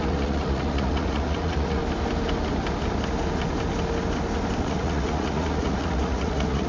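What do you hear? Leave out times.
Combine harvester running while its unloading auger pours barley into a trailer.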